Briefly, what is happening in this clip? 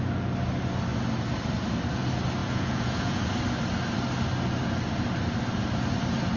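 Diesel engine of a Terex RH170 hydraulic front shovel running steadily under working load as it digs and loads a haul truck: a deep, even engine drone with a few brief swells of higher rushing noise.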